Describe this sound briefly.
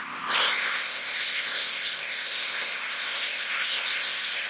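Pressure washer jet hissing and spattering against a pumpkin's rind, a steady, fluctuating spray noise with the washer's motor humming underneath.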